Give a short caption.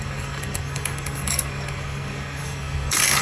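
Steady low hum of the Creality Ender 3 3D printer's fans, with small plastic and metal clicks from fingers working the extruder lever and filament. A few louder clicks stand out.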